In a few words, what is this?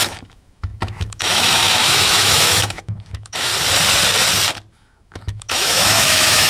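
drill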